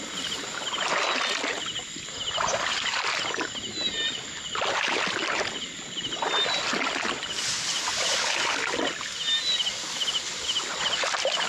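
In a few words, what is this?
wading footsteps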